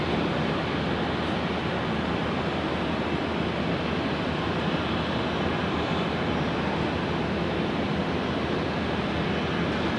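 Airbus A320-232 airliner's jet engines on landing approach, heard as a steady, even rush of noise with no change in level as it comes down to the runway.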